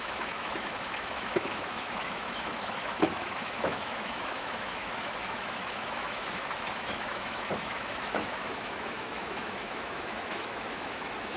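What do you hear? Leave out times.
Steady heavy rain hissing, with scattered sharp knocks.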